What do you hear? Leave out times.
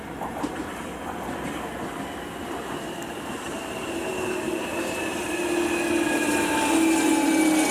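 London Underground 1996 Tube Stock train running into the platform over rumbling wheels and rails. Its traction motors whine with a pitch that falls steadily as it slows, growing louder as it nears.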